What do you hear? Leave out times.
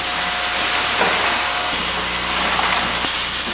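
Automated pneumatic assembly machine running.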